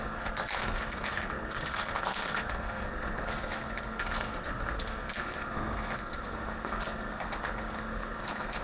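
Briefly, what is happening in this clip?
A trading card packet being torn and crinkled open by hand.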